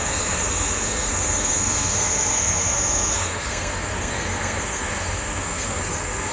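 A steady high insect buzz, stepping up a little in pitch about three seconds in, over a low steady rumble, with a few faint bird chirps near the end.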